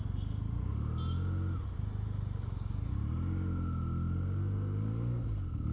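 Motorcycle engine accelerating through the gears: its pitch climbs, drops at a shift about one and a half seconds in, climbs again and drops once more near the end.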